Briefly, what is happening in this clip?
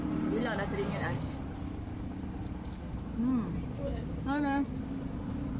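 Steady low hum of motor traffic or a running vehicle engine.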